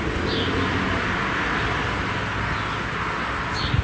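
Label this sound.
bird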